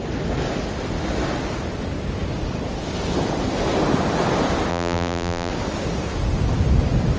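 Waves and rushing sea water under a steady wind, with gusts buffeting the microphone in low rumbles, most strongly about six and a half seconds in.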